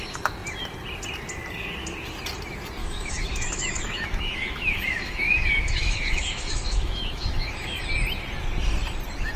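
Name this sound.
birds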